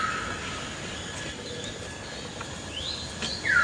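A high, clear call that drops in pitch and then holds for under a second, heard once at the start and again near the end, with faint chirps between.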